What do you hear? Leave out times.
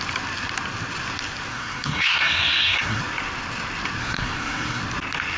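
Bicycle riding on a wet, rain-soaked paved path.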